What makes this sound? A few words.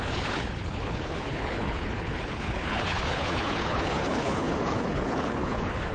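wind noise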